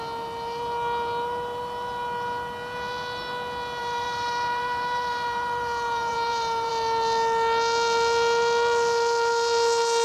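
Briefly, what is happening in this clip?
Electric motor and propeller of an AR Pro FPV flying wing flying a fast low run toward the listener and past. It is a steady high whine that grows louder.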